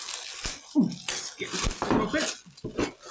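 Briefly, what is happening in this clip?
A solid metal burger press being handled and unwrapped: packaging rustling, with several sharp metal knocks and clinks.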